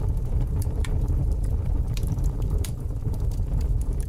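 Wood fire burning: a steady low rumble of flames with scattered sharp crackles and pops, the strongest pop about two and a half seconds in.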